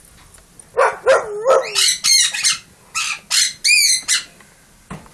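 Harsh squawking animal calls: three lower calls about half a second in, then a quick run of high-pitched squawks.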